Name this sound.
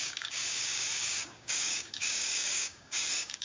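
spray paint can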